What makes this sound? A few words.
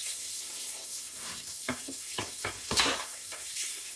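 kitchen faucet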